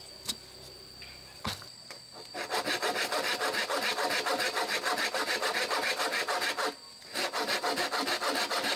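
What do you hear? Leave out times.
A long-handled spade chopping into hard soil to dig a post hole.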